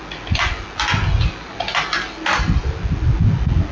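Keystrokes on a computer keyboard: a few separate clicks spread over the first three seconds, with soft low thuds beneath them, as a line of code is typed.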